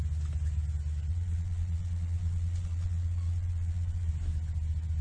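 Big rescue truck's engine running steadily, a loud low drone heard from inside the cab while driving.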